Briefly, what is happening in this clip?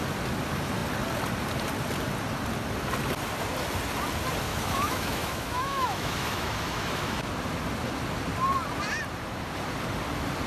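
Fast mountain river rushing over rocks: a steady, loud wash of white water, broken by a few very brief dropouts.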